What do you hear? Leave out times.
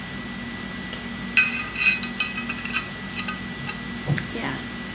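A scattering of sharp light clinks of china or glass being handled, over a faint steady hum.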